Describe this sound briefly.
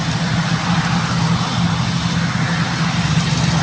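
Claas Lexion combine harvester running while it cuts with its draper header.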